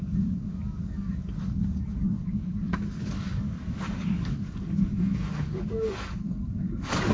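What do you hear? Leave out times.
Indistinct, low muffled voices over a steady low hum, with a few clicks and rustles of handling.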